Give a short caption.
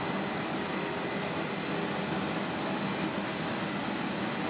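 Plastic compounding line with a twin-screw extruder and strand pelletizer running steadily: an even machine drone and hiss with a constant high whine.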